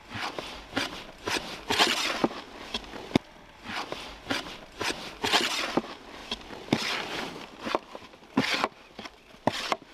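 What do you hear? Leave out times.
Utensil stirring and scraping in a cooking pan: irregular scrapes with frequent sharp knocks and clicks.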